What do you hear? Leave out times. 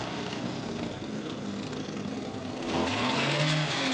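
Small two-stroke engine of a gas edging tool, run with the throttle squeezed and let off so the pitch keeps rising and falling.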